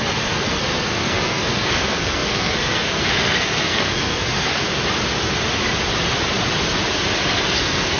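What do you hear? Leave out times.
Steady rushing of water in a rocky creek with rapids, an even hiss that holds at one level throughout.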